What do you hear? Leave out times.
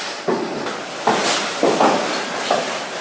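Water dripping from the wet rock of a copper mine chamber: a scattering of separate drips over a faint steady hum.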